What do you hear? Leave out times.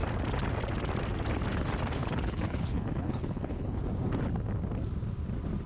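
Wind buffeting the microphone of a Ranger bass boat running across the lake. It is a steady, loud, low rumble, with the noise of the boat's run underneath.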